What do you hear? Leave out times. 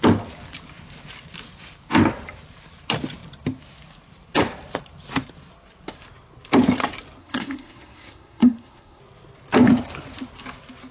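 An axe chopping and splitting firewood on a wooden chopping block.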